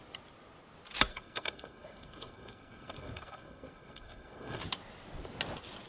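Hand secateurs cutting a rose stem: one sharp snip about a second in, then a few small clicks. Light rustling with more small clicks near the end.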